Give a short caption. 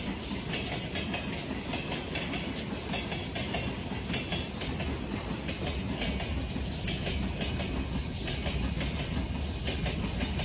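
Freight train of gondola wagons and tank cars rolling past close by.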